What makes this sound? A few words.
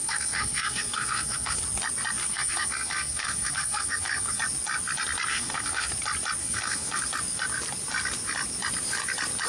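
duck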